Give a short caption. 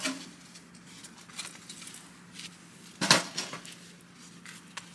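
Split firewood pieces being laid into the metal firebox of a portable wood-burning tent stove.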